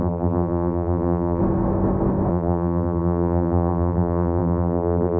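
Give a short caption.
Tobu 10030 series field-chopper-controlled electric train heard from inside motor car MoHa 14437, running at a steady speed. A steady traction-motor hum with several held tones sits over the dense rumble of the wheels on the rails.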